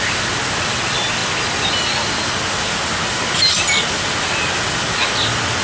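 Steady outdoor background noise with a low hum, and a few faint bird chirps about three and a half seconds in and again near the end.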